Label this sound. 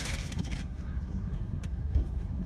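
plastic bag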